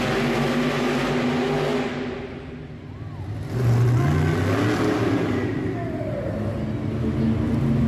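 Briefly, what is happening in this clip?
Monster truck engines, supercharged V8s, revving hard again and again as the trucks drive around the dirt arena floor.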